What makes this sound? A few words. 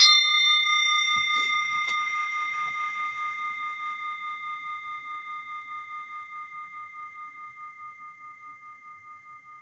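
bell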